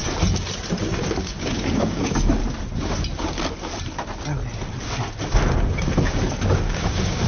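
A gloved hand rummaging through trash in a dumpster: plastic bags, wrappers and cardboard rustling and crinkling without a break, with knocks and a few heavier thumps as items are shifted.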